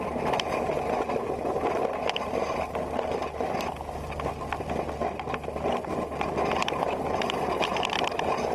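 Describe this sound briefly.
A vehicle engine running steadily.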